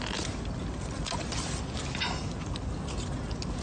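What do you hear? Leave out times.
About half a dozen scattered short clicks and crackles over a steady background hiss.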